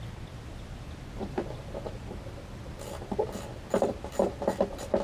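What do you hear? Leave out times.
Hand-work on a push mower's engine and deck: a hand tool and parts clicking and knocking against each other.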